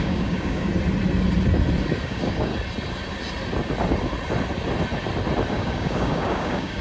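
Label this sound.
freight train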